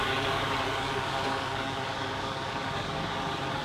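Electric fan blowing air into a fire in a clay stove: a steady rush of air and flame with a low motor hum, fanning the fire that heats clay tea cups.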